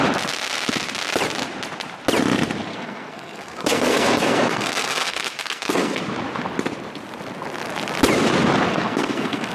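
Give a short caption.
Aerial fireworks shells bursting one after another.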